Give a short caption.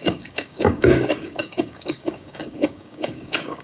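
Close-up chewing and crunching of raw mini sweet peppers.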